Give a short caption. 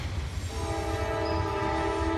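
Diesel freight locomotive's multi-chime air horn sounding two long blasts, a short one and a long one, the pattern locomotives blow for a grade crossing. Under it runs the steady low rumble of the passing freight train, with wheels clattering on the rails.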